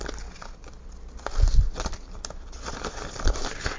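Paper dollar bills and a clear plastic binder pouch rustling and crinkling in a run of short, irregular rustles as cash is handled and tucked into the pouch, with a soft bump about halfway through.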